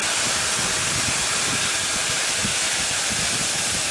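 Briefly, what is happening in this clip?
Steam hissing steadily and loudly from the green streamlined C38-class Pacific steam locomotive 3801, standing at the platform and venting clouds of steam before departure.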